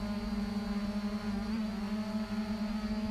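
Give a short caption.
Quadcopter drone's motors and propellers humming steadily in flight, close to the microphone, with a thin high whine above the hum.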